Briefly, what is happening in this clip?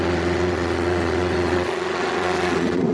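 Sailboat's engine running steadily under way, a constant drone, with wind and water rushing past the hull.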